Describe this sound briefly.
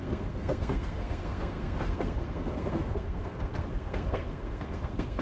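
Passenger train carriages running along the track, heard from an open carriage window: a steady low rumble with the clickety-clack of wheels over rail joints.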